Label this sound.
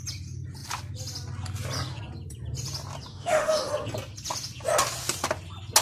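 pig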